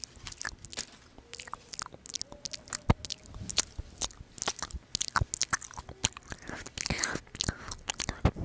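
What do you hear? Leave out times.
Close-miked crackling and crinkling of aluminium foil wraps being unrolled from curled hair, a dense run of sharp little clicks, with hair rustling as the curls are shaken loose.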